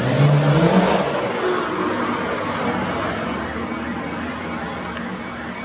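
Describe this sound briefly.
A motor vehicle going past.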